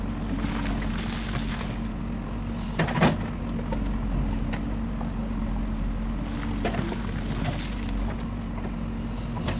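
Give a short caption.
A JCB 3DX backhoe loader's diesel engine running steadily under load as the backhoe bucket digs into landslide rock and mud, with a few sharp knocks of rock against the bucket.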